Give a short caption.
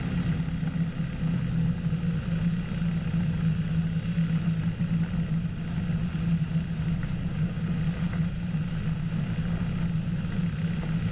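Microlight flying boat's engine and pusher propeller running steadily in flight.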